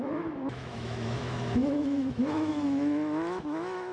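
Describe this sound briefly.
Porsche 911 GT3 RS RGT rally car's flat-six engine revving hard as it passes, its pitch climbing and dropping again and again through gear changes and lifts off the throttle.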